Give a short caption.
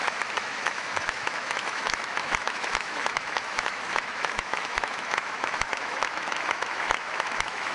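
Large audience applauding.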